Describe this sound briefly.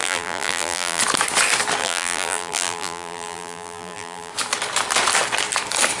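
Plastic snack bag crinkling as it is handled and cut open with scissors.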